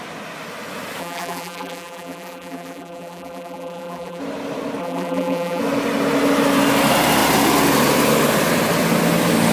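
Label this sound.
bus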